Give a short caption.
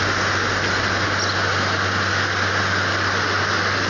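Steady coastal outdoor ambience.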